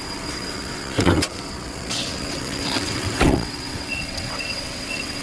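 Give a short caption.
Nissan Sylphy 1.6 four-cylinder petrol engine idling steadily.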